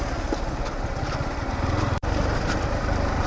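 Motorcycle engine running steadily at low revs, a fast even pulsing rumble, with the sound cutting out for an instant about two seconds in.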